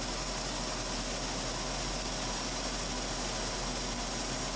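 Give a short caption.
Steady machine noise: a cobbler's sanding and finishing machine running without a break, a continuous rushing hum with a few faint steady tones, as used for sanding the new heels and finishing the sole edges.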